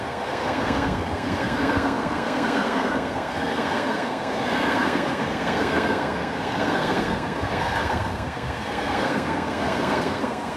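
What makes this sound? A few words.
freight train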